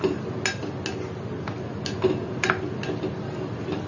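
A spatula stirring thick yogurt raita in a glass bowl, tapping and scraping against the bowl's sides in irregular sharp clicks, about two or three a second.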